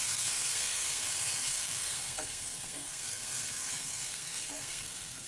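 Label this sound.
frying food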